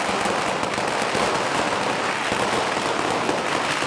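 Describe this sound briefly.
A very long string of firecrackers (a Curaçao pagara) going off without a break: a dense, rapid crackle of small bangs that never lets up.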